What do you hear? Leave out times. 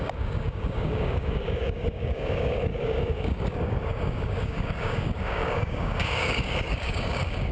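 Longboard wheels rolling on asphalt at downhill speed, with wind buffeting the microphone: a steady, loud rushing noise.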